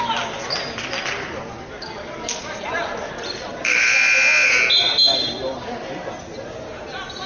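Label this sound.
scoreboard buzzer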